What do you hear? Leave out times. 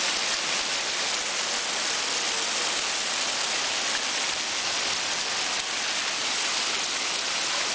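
Heavy rain pouring down in a steady, dense hiss.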